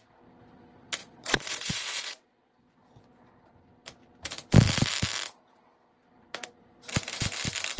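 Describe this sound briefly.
Welding gun laying short welds on sheet-steel body panel.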